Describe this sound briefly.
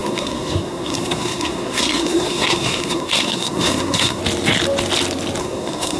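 Gloved hands rolling a lump of thick chocolate cookie dough into a ball and setting it down.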